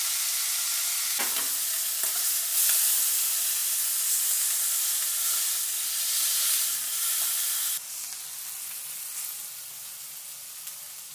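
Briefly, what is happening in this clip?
Beef searing in hot oil in an All-Clad nonstick frying pan on high heat.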